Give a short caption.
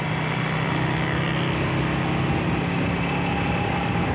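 Honda CG125's single-cylinder four-stroke engine running steadily while the motorcycle cruises, holding an even pitch, with wind and road noise rushing over a helmet-mounted microphone.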